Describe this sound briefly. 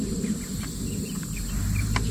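A steady, high-pitched insect drone over low rumbling wind noise on the microphone, with a few faint clicks.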